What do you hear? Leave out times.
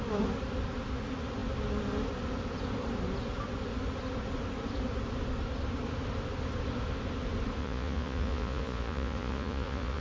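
Dense buzzing of a honey bee swarm freshly dumped out of a basket onto a board, with individual bees flying close past now and then, briefly louder.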